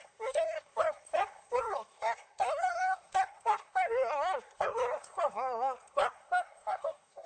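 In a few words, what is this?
dog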